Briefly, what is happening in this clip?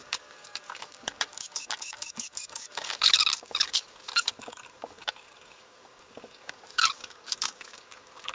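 Light metallic clinking and jingling, a string of small sharp clicks, as the loosened steel flywheel bolts and hand tools are handled.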